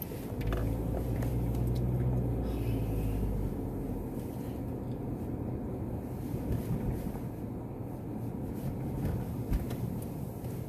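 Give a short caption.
Car engine and road noise heard from inside the cabin while driving.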